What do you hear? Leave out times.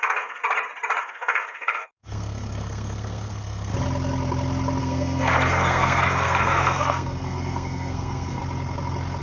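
Engine sound laid over toy tractors.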